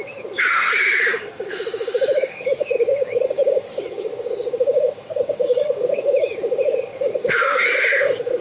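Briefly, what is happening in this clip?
Lekking male black grouse: a continuous rhythmic bubbling coo.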